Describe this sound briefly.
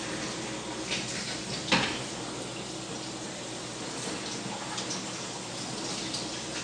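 Shower spray running steadily against a glass shower door, with a couple of brief sharper spatters.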